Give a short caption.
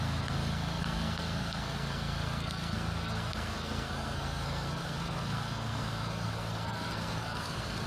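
A steady low hum.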